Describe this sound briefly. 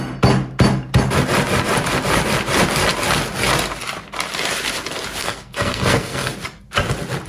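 Wooden rolling pin knocking and rolling over biscuits in a plastic bag, crushing them into crumbs with crinkling plastic. Later a few sharp ringing glass clinks.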